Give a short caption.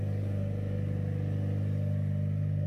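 2019 Honda Civic Sport's turbocharged four-cylinder starting for the first time through a freshly installed Ktuned full exhaust. A short crank.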